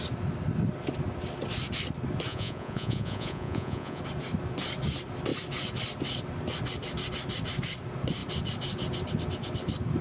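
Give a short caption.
Sanding block rubbed back and forth over a chipboard box in quick, repeated strokes, sanding back a dried coat of antiquing cream.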